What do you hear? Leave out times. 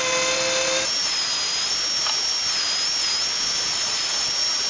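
Dremel 4300 rotary tool spinning a Kutzall Extreme Flame carbide burr through its flex shaft, carving into a wood branch with a steady high-speed whine whose pitch sags slightly as the burr bites.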